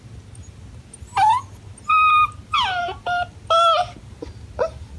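A dog whining: about five short, high whines in quick succession, several falling in pitch, followed by two faint short squeaks.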